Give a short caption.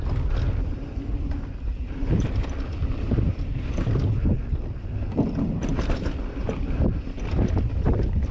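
Wind buffeting the helmet camera's microphone as a downhill mountain bike descends a rough dirt and gravel trail, with tyre noise and frequent knocks and rattles from the bike over bumps.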